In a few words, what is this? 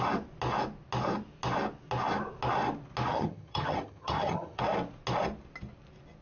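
metal file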